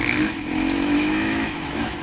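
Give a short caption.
2017 Honda CRF450R's single-cylinder four-stroke engine running under way on a dirt trail, heard from the bike itself with wind rumble on the microphone. Its pitch wavers up and down with the throttle.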